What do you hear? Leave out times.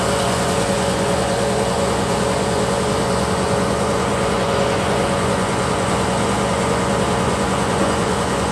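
Fish-feed pellet extruder running steadily while pushing out strands of feed: a constant mechanical hum with a steady whine, unchanging throughout.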